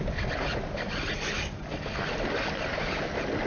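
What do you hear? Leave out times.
Water lapping and splashing unevenly against the hull of a small fishing boat.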